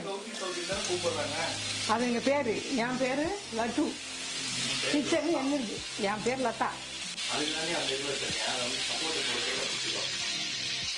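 Fish frying in oil on a dosa griddle, a steady sizzle, with a voice rising and falling over it through about the first two-thirds.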